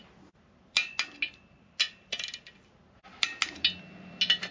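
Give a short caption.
Metal hand tools and parts clinking and clicking on a Honda K24 engine block.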